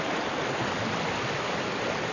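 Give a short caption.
Small mountain creek running over rocks.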